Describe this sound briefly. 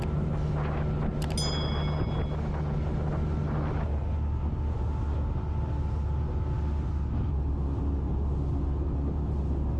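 Boat's outboard motor running steadily under way, with wind on the microphone; the engine note shifts a few times as the throttle changes.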